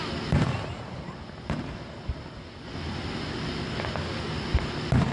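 Aerial fireworks shells bursting: a string of about six sharp booms, the loudest about half a second in and again near the end.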